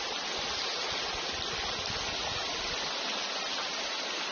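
Shallow river water rushing steadily over rocks in a riffle.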